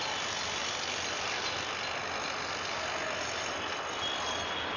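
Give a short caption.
ALCO WDM-3A diesel locomotive approaching with its passenger train.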